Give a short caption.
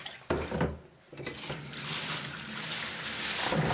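Kitchen tap running steadily into a plastic basin in the sink, rinsing green chili peppers.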